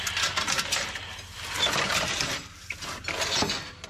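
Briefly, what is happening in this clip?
Heavy metal clanking, banging and scraping as a drill press is wrestled up onto a loaded scrap truck. There are repeated knocks and crashes with stretches of grinding and dragging, over a steady low hum.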